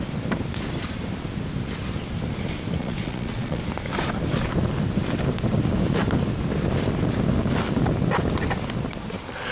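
Campfire burning in a stone fire ring, with scattered sharp crackles and pops over a low steady rush.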